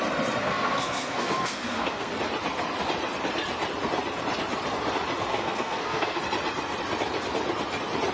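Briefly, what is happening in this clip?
WAP-4 electric locomotive and its rake of passenger coaches passing at speed, the wheels running loud and steady over the rails.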